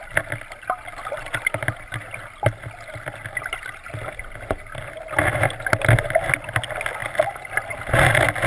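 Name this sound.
boat motor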